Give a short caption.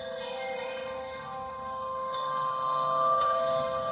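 Chimes ringing: many bell-like notes struck and left to ring over one another, with bright tinkling on top.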